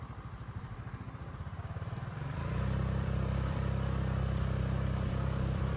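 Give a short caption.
Chinese 150cc scooter's engine running under way while being ridden, its note swelling and easing several times as the throttle is opened and backed off.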